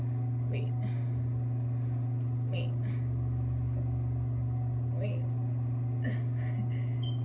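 A steady low hum at an even level, with the word "wait" spoken briefly three times over it.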